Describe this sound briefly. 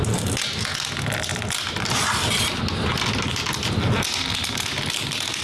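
Laptop screen bezel being pulled by hand off the LCD panel, its adhesive letting go: a dense, irregular run of crackles and clicks.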